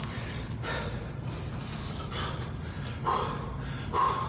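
A man's short, sharp exhales, about four puffs of breath timed with his punches as he shadowboxes, over a low steady room hum.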